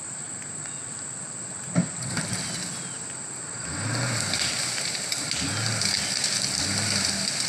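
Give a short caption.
Toyota Tundra engine revving hard under load as it pulls a tree.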